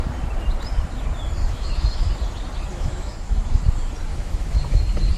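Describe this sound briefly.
Wind rumbling on the microphone.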